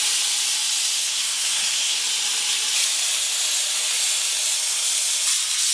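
Dry sandblaster blasting garnet abrasive against pitted steel plate, a steady hiss of air and grit. It is stripping rust out of corrosion pits back to bare metal, ready for pad welding.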